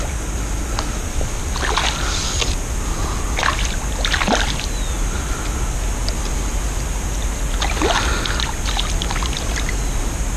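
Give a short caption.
Small scattered knocks and clicks on a sit-on-top Wilderness Systems Tarpon 100 kayak, with light water sloshing at the hull over a steady low background rumble.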